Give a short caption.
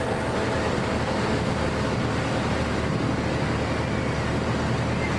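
Steady engine hum and road noise inside the passenger cabin of a LiAZ-4292 city bus while it drives along, with a faint steady whine mixed in.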